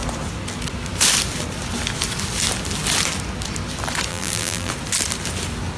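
Soft rustling of T-shirts and plastic packaging being handled, with a few sharper crinkles; the loudest is about a second in, another near the end.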